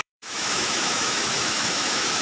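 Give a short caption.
Waterfall rushing steadily down a rocky gorge, a loud, even noise of falling water.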